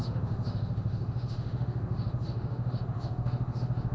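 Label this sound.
engine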